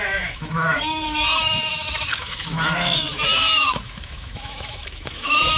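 A mixed herd of sheep and goats bleating, many calls overlapping. The calling eases for a moment after about four seconds, then picks up again near the end.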